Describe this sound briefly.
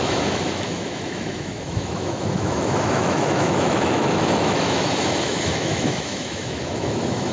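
Small sea waves breaking and washing up a sandy beach.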